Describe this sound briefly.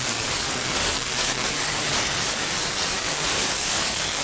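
Radio static from an RTL-SDR receiver tuned to a satellite pass in the 2 m band: a steady loud hiss with faint low tones coming and going under it, the satellite signal starting to show in the static but not decipherable.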